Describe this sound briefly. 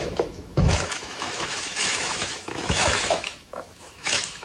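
Sneakers being handled over a cardboard shoebox lined with tissue paper: paper rustling and the shoes scuffing.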